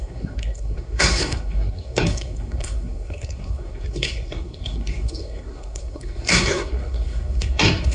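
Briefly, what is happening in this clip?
Close-miked eating: a person chewing a mouthful of rice.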